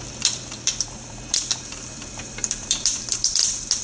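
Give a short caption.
Mustard seeds sizzling in hot oil in a nonstick pan.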